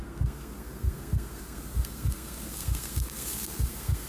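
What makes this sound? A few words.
heartbeat sound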